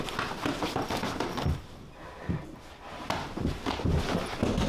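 Two people scuffling at close quarters: an irregular flurry of thumps, slaps and knocks from bodies and hands hitting each other and the furniture, with clothing rustling. The sharpest knock comes near the end.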